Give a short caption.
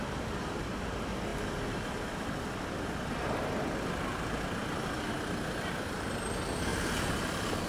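City street ambience: steady road traffic noise, swelling a few times as vehicles pass.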